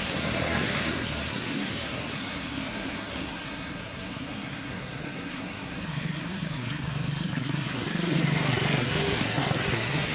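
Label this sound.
vehicle engine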